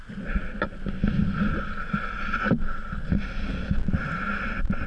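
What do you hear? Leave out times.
Wind buffeting a handheld camera's microphone high up a sailboat's mast: a steady low rumble.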